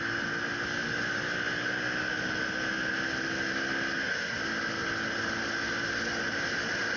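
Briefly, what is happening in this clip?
Motorcycle engine running while riding along at road speed, with steady wind rush.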